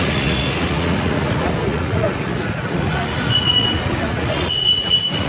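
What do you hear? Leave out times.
Steady traffic and road noise heard from inside a car.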